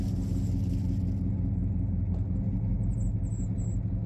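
Truck engine running steadily, a low rumble.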